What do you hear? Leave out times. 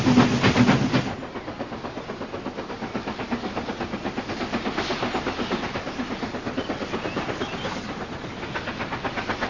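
A train running, heard from inside the carriage, with a fast rhythmic beat.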